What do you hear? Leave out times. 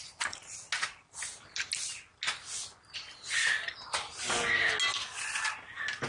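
Fingers mixing and scooping rice on stainless steel plates while eating by hand: irregular light scrapes and clinks of the metal plates.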